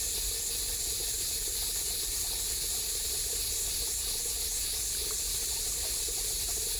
Beitou, Taipei - Morning
Natural ambient sounds of the morning in the mountains Sony PCM D50 + Soundman OKM II